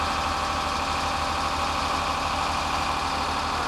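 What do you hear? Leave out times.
Diesel engine of a Mercedes-Benz concrete mixer truck running steadily at low revs, with a fast low throb.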